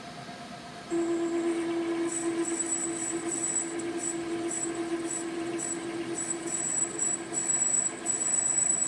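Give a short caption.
Metal lathe with a 1.5 mm grooving tool cutting a circlip groove into an aluminium part, the cut giving a steady high-pitched squeal over the lathe's running. This is tool chatter, the warning sign that the tool is about to grab.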